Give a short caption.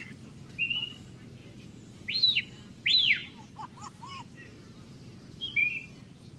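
Shepherd's whistle blown by a sheepdog handler: a string of short whistled commands, mostly swooping notes that rise and fall, with a few short flat notes.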